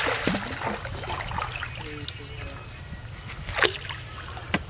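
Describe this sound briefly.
Water trickling and dripping off a wet cast net as it is gathered up in shallow pond water, with a few sharp splashes.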